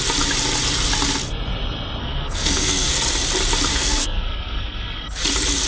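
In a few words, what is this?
water tap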